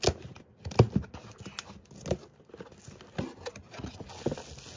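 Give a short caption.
Cardboard shipping box being cut open with a utility knife and its flaps pulled apart.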